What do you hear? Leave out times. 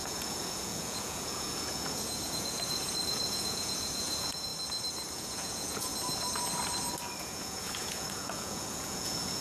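Tropical rainforest insect chorus: several steady high-pitched trills and whines layered over a hiss.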